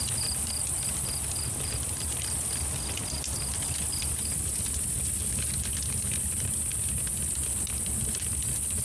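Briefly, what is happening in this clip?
Night insect chorus.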